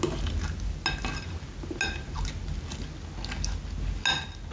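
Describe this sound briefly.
A thin metal spoon stirring and mashing clay, foam and plastic beads into glue in a glass bowl: irregular wet squelching and crackling, with a few sharp clicks of metal against the glass.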